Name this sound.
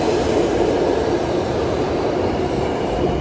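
train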